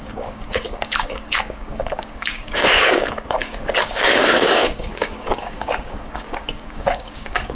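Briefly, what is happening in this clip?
Close-miked biting and chewing of braised pig's trotters: irregular wet mouth sounds.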